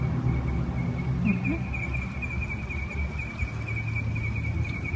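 Insect trilling steadily at a high pitch, growing louder about one and a half seconds in, over a low steady rumble.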